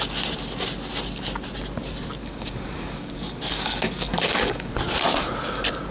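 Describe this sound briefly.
Corrugated cardboard handled on a cutting mat: light knocks and rustles.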